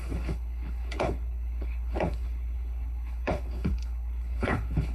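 Several sharp knocks and taps at uneven gaps of about a second, the loudest about a second in, over a steady low hum.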